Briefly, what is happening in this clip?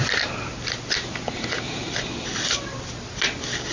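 Light metallic clicks and scrapes as a striker-fired pistol's slide is lined up on the frame's rails and slid on during reassembly. The clicks are irregular.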